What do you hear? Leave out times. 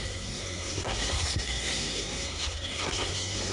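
Power drill with a socket adapter working a bolt inside a car door: metal clicks and short runs of the drill.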